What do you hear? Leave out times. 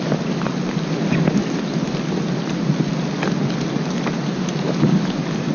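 Steady light rain.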